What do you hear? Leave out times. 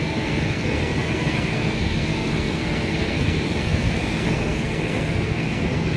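Steady rumble of city road traffic.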